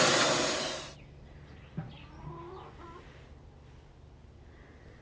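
Vacuum nozzle sucking damp wood pellets out of a pellet grill's hopper, a loud even hiss that cuts off about a second in. After that only faint short calls and a single light click are heard.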